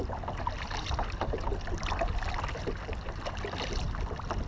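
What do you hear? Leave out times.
Kayak paddle blades dipping into the water with irregular splashes and drips, over a steady low rumble of wind buffeting the microphone.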